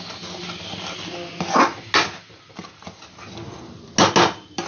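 Metal ladle stirring gram flour into thick boiling sugar syrup in an aluminium kadai, with a quiet bubbling background and several sharp clanks of the ladle against the pan, a pair about two seconds in and a cluster about four seconds in.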